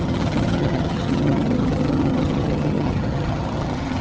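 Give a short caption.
Suzuki DR650's single-cylinder four-stroke engine running while the motorcycle rides along a dirt road.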